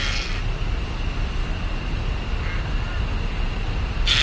in the Park, Sony PCM D50 + Soundman OKM II